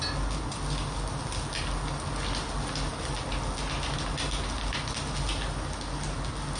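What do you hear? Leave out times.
Chicken skewers sizzling and crackling on a small tabletop grill: a steady hiss with many quick pops and spits, over a steady low hum.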